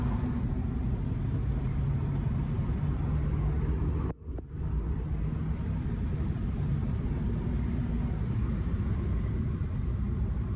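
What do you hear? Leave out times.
Engine of a turbo-swapped Peugeot 306 pulling hard under acceleration, heard from inside the cabin, its pitch climbing several times.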